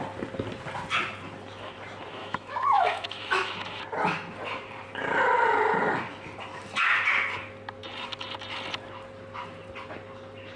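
Small white fluffy dog whining and yipping in a string of short excited calls, with a longer whine near the middle and the loudest, sharpest yelp just after it.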